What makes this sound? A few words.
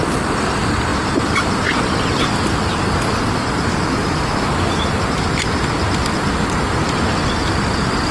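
outdoor ambience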